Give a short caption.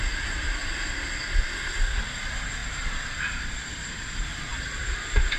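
Dubbed airport ramp ambience: a steady jet engine whine over a low rumble.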